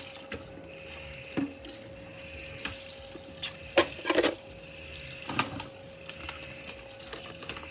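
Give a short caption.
Kitchen tap running into a stainless steel sink as dishes are washed by hand.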